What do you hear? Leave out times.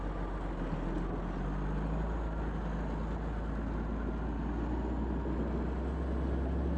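Tractor engine running as it drives up, over a steady rushing noise.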